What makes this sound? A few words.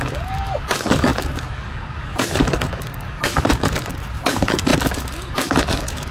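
hammer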